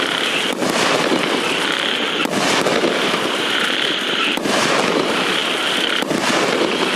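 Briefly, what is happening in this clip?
A 25-shot 500 g consumer fireworks cake firing.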